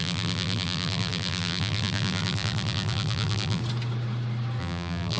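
Electric vegetable shredding machine (Taiwanese MG 865) running with a steady motor hum, its blades slicing vegetable into strips in a rapid, even rhythm of about ten cuts a second. The cutting stops about three and a half seconds in while the motor keeps humming, and a single sharp knock comes near the end.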